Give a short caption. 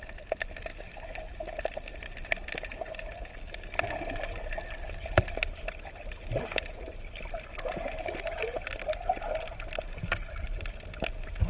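Underwater sound heard through a submerged camera: a steady water hiss and gurgle with scattered clicks and crackles throughout.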